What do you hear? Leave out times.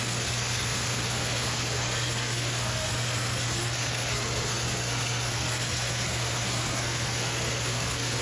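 Steady, even hiss with a constant low hum underneath, unchanging throughout.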